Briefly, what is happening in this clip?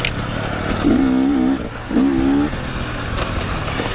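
KTM 250 XC TPI two-stroke single-cylinder dirt bike engine under way, its pitch rising and falling over and over as the throttle is opened and closed.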